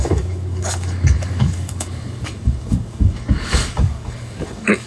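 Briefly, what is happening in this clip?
Baseball trading cards and a foil pack being handled: soft taps, slides and rustles as cards are sorted and laid onto a table, over a steady low hum.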